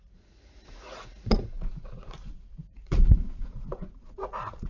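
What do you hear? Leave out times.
A 2018-19 Panini Court Kings blaster box of basketball cards being torn open and its packs pulled out, with irregular tearing and rustling of cardboard and wrapping.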